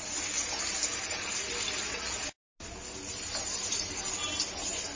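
Chana dal pakoras deep-frying in hot oil in a kadhai: a steady, high sizzling hiss that breaks off for a moment about halfway through, then carries on.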